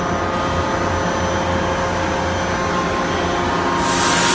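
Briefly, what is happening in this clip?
Steady machine hum from a powered-up Daewoo Puma 1500SY CNC turn-mill lathe idling, with several fixed tones and no cutting.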